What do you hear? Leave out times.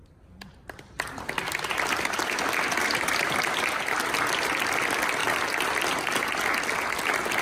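Audience applauding: a few scattered claps.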